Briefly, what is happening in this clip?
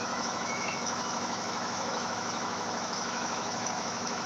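Electrolux Turbo Economia 15 kg (LTD15) top-loading washing machine in its spin cycle: the basket spins at speed with a steady motor hum and whine.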